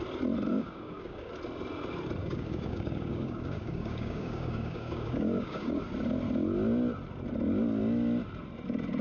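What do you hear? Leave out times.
Dirt bike engine being ridden along a rough singletrack.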